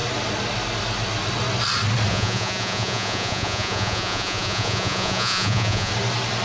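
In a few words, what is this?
car engine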